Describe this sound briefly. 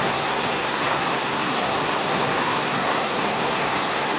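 Steady rushing of a mountain stream's flowing water.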